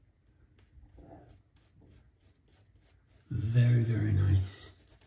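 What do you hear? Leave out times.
Shaving brush lathering soap on a stubbled face: faint, continuous scratchy scrubbing of bristles against beard stubble.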